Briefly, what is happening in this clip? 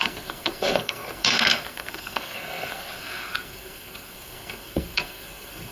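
A hand handling small objects in a miniature room: scattered light taps, clicks and rubbing.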